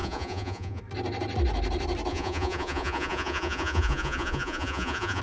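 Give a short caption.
Small hand file rasping in repeated strokes along the edge of a miniature carbon-steel sword blade.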